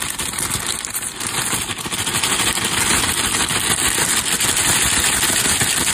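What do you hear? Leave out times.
Plastic marshmallow bag crinkling and rustling as it is handled and emptied into a pot. The sound is loud and crackly.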